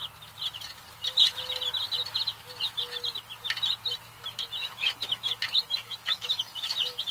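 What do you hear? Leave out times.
A brood of baby chicks peeping continuously.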